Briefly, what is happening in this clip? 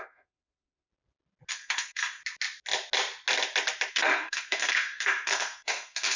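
Resin 3D-print supports being snapped and broken off a printed part by hand.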